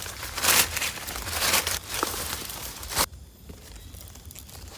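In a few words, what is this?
dry leaves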